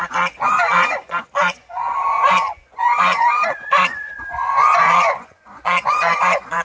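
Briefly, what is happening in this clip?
A gaggle of domestic geese honking over and over in overlapping clusters with short pauses between them. They are warning honks at a person walking close behind them.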